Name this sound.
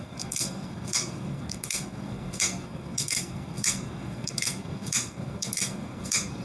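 folding knife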